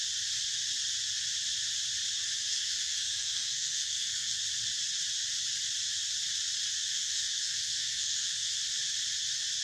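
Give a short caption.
A dense insect chorus shrilling steadily and high-pitched, without a break or change.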